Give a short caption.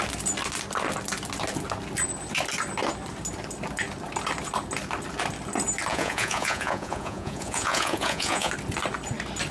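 Small dogs crunching and chomping macaroni: many quick, sharp, irregular crunches in clusters, with short pauses between mouthfuls.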